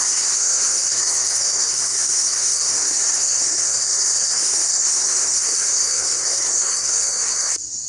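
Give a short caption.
Steady, high-pitched chorus of insects over a rushing, splashing water noise from a fish-pond aerator.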